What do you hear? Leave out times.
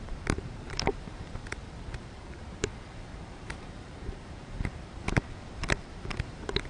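Scattered light clicks and knocks at irregular intervals.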